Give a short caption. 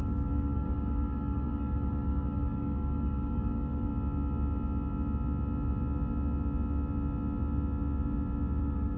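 Airbus A320 jet engines heard from inside the passenger cabin during the climb after take-off: a steady drone with several unwavering tones over a low rumble.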